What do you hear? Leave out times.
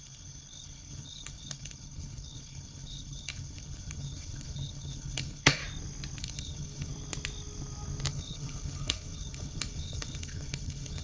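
Wood fire crackling.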